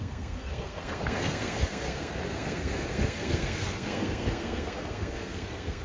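Sea waves washing onto the shore, one swelling in about one and a half seconds in and ebbing away, with wind buffeting the microphone.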